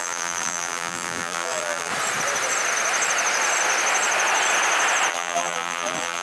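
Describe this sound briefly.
Insects trilling.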